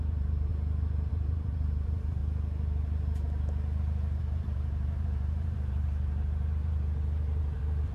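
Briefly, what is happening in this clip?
Renault Mégane RS's engine idling steadily: a low, even hum.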